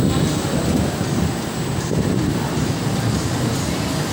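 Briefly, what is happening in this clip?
Busy city street ambience.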